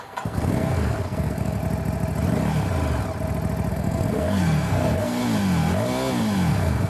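Ducati Scrambler 1100 Tribute Pro's air-cooled 1079 cc L-twin starting, catching about half a second in and idling through its stacked twin silencers with a deep, bassy exhaust note. Then three quick throttle blips rise and fall in pitch before it settles back to idle.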